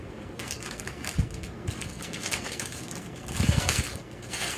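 Rustling and crinkling of plastic packaging as items are handled and put into a box, with a couple of soft bumps, one about one and a half seconds in and one near four seconds.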